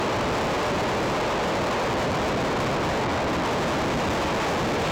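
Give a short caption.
Steady driving noise of a car on the road: engine, tyre and wind noise blended into one loud, unchanging rush.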